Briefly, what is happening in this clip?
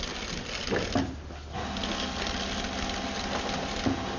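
Industrial sewing machine stitching a spiral, running in stops and starts as the fabric is turned.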